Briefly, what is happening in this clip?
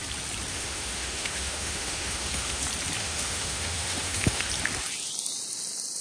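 Light rain falling on leaves and a wet road: a steady hiss that slowly grows louder.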